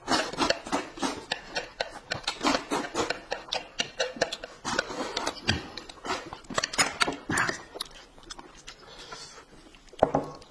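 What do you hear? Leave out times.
Noodles slurped and food chewed close to the microphone: a quick, irregular run of short smacks and clicks.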